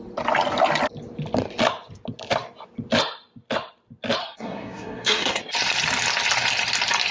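Tap water runs briefly into a steel pot of soaked kidney beans. Then comes a run of sharp knife cuts through a red onion on a wooden chopping board. From about two-thirds of the way in, sliced onions sizzle in hot oil in a steel pan.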